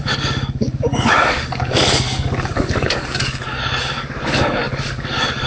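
Kawasaki KDX two-stroke dirt bike engine idling with a fast, even low pulse. There are a few short scuffs and knocks about one and one and a half seconds in.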